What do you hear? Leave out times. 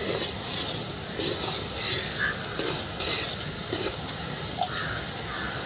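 Steel spoon stirring sugar syrup in an aluminium pot, soft regular swishes of liquid as the sugar dissolves into syrup, over a steady background hiss.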